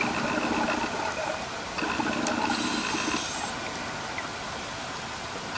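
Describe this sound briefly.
Scuba diver breathing through a regulator, several breaths. Short high hisses alternate with longer stretches of low, rapid bubbling from the exhaled bubbles.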